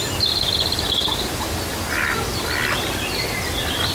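Birds calling outdoors: a rapid high trill in the first second or so, then two short harsh calls, over steady low background noise.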